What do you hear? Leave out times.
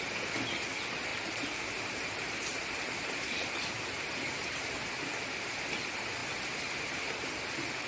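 Steady rain falling on the surface of a lake, an even hiss of drops on water.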